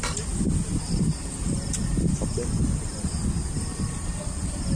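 Crickets and other night insects chirping steadily over a low, uneven rumble, with a few light clicks.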